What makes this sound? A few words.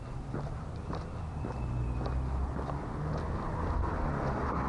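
footsteps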